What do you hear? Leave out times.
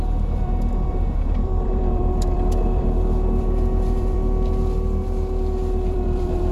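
CAT 299D3 compact track loader's diesel engine running steadily under load, heard from inside the cab, with the CIMAF hydraulic mulcher head spinning and grinding brush. A steady whine rides over the engine hum.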